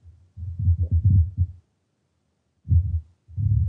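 Muffled low thumps and rubbing on a clip-on lapel microphone as its wearer moves, in three bursts: a longer one in the first two seconds, then two short ones near the end.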